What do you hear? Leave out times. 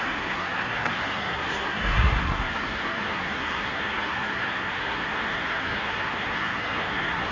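Steady, even background noise, a hiss-like rush with no clear tone.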